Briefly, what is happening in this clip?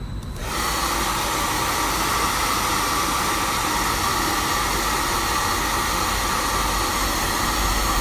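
Handheld hair dryer blowing: a steady rush of air with a whining motor tone.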